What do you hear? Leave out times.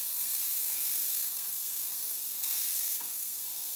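Airbrush spraying paint.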